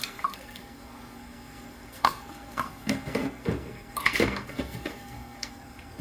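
Milk poured from a measuring cup into a steel saucepan of cooked butter-and-flour roux, splashing for about a second. This is followed by a series of knocks and clunks as a plastic gallon milk jug is picked up and handled.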